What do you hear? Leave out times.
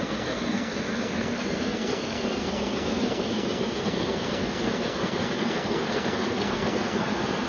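Rain-swollen, muddy creek rushing over rocks and small cascades: a steady, loud rush of water.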